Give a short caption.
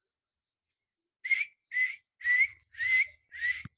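Alexandrine parakeet calling.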